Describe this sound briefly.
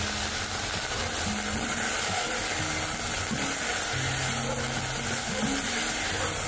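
Ground beef sizzling steadily in a pan as it sautés, its released water cooking off before it starts to fry lightly.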